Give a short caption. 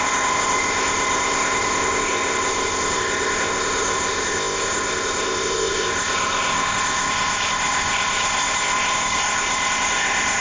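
CNC router spindle running with a steady high whine as its bit carves a relief into a block of white foam.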